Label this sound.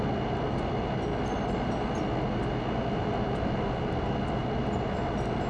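mechanical drone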